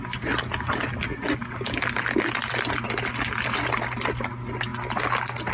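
Crunchy snack being eaten close to the microphone: irregular crackly crunches, thickest about two and a half to three and a half seconds in, over a steady low hum.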